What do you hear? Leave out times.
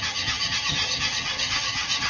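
Wire whisk beating coconut milk in a metal saucepan.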